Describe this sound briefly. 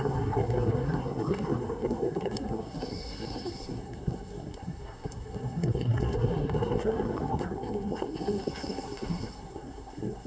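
Scuba diver breathing through a regulator underwater.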